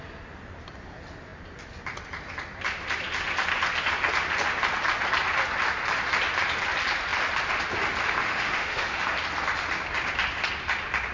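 Small audience clapping: scattered claps start about two seconds in, swell into steady applause, and fade near the end.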